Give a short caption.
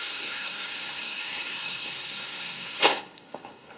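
A loud bang as brake-cleaner vapour inside a lawn mower tire is lit, blowing the tire beads out onto the rim.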